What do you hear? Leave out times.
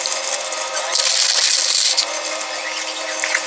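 Salted napa cabbage leaves rustling and crinkling as hands pull them apart and handle them in a plastic basin, in about six or seven separate bursts.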